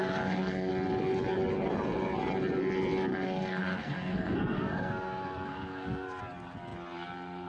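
Giant-scale RC Extra 330SC aerobatic model plane's engine and propeller running in flight, a steady note that fades steadily as the plane draws away.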